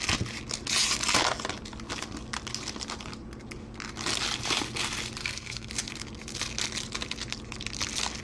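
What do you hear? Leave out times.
Foil trading-card pack wrappers crinkling and tearing in the hands as Topps Chrome packs are opened, in irregular rustles.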